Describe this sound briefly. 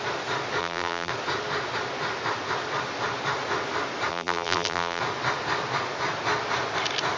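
Narrow-gauge steam locomotive working with a fast, even exhaust beat and hissing steam, growing steadily louder.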